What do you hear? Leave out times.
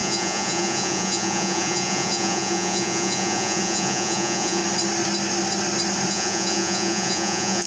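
MetalMaster MML 2870 MV benchtop lathe-mill running at steady speed while turning a steel bar. The motor and gear drive give a steady whine, and the cutter taking a pass adds a hiss.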